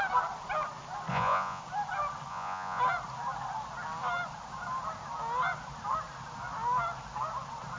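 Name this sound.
geese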